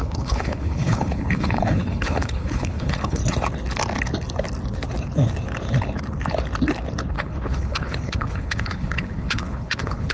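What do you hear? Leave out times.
Bulldog-type dog chewing and gnawing a whole feathered black chicken carcass.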